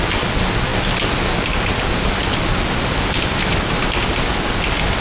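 Computer keyboard being typed on: a dozen or so separate key clicks at an uneven pace, over a steady background hiss.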